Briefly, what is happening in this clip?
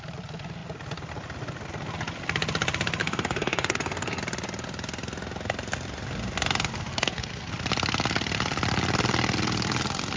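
Engines of several racing lawn mowers running and revving as the mowers race past, the sound swelling and fading as they come and go.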